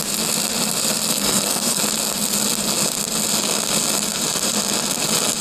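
A steady crackling hiss with a faint low hum underneath, fading out near the end.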